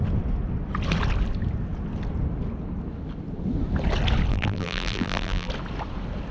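A hooked striped bass splashing and thrashing at the surface beside the boat as it is reeled in, in noisy bursts about half a second in and again from about three and a half seconds in, over steady wind and water noise.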